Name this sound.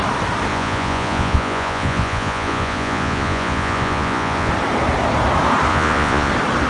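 river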